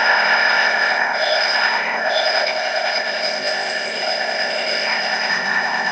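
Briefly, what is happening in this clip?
Watch-case lapping machine running: the spinning lapping disc and its motor give a steady hum and whine, with a continuous grinding hiss as the watch case, clamped in a lapping vise, is pressed against the disc.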